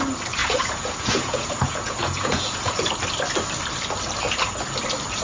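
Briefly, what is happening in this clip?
Water spraying from a hose-fed sprayer at the top of a plastic toy slide and trickling down its surface: a steady hiss of water with scattered small taps and drips.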